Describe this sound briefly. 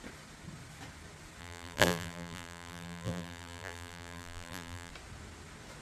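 Cloth wiping a glass tabletop, with a few sharp knocks.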